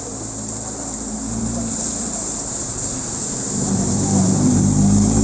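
Steady rain hissing on a wet road, with a small pickup truck's engine growing louder about three and a half seconds in as it drives past.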